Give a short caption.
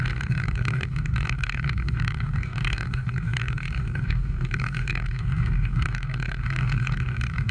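Steady rush of wind and road noise over a bicycle-mounted action camera riding at speed.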